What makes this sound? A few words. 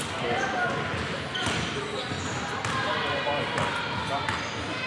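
whistle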